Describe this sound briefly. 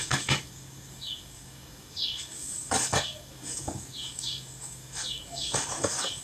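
Small birds chirping on and off with short, high chirps.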